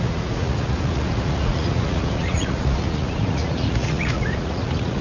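Steady outdoor background noise with a few faint, short bird chirps scattered through.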